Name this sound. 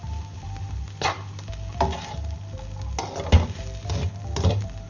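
stir-frying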